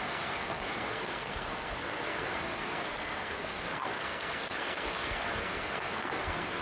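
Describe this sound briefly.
Calm sea washing against the shore rocks: a steady wash of water with a few faint clicks and splashes scattered through it.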